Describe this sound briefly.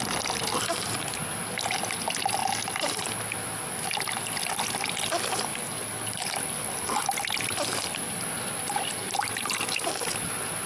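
Filtered water squirting from a Berkey Sport bottle's straw into a plastic cup already holding water, in irregular spurts as the bottle is squeezed again and again.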